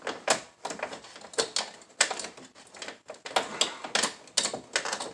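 Irregular clicking and scraping as insulated wires are pulled out of a double-pole circuit breaker's terminals inside a metal breaker panel.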